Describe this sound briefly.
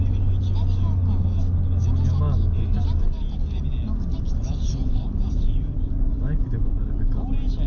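Car driving along a road, heard from inside the cabin: steady engine and road rumble.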